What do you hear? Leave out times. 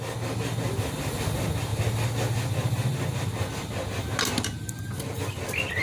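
Hands handling a small stainless-steel kitchen knife and its cardboard blade sleeve: scattered taps, clicks and rubbing.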